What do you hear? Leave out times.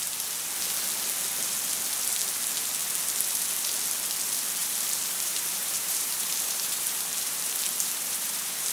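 Gentle rain falling steadily: an even hiss with scattered light ticks of individual drops.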